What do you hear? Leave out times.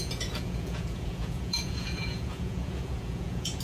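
Metal spoons and chopsticks clinking and tapping against ceramic bowls and plates while two people eat.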